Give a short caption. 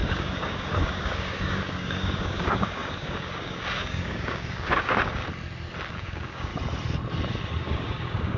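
Motorbike engine running while riding, mixed with wind buffeting the microphone.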